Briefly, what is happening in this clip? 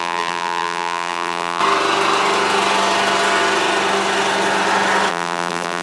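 Electric juicer's motor running steadily while pear and rhubarb pieces are pushed through the feed chute. A few sharp clicks sound over it.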